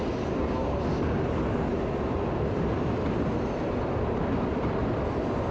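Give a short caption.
Shinkansen bullet train pulling out past the platform.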